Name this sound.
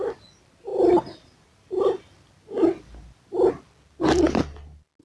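cat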